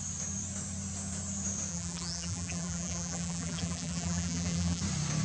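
A vehicle engine running at a steady pitch, growing gradually louder as it comes closer, with a steady high-pitched hiss above it.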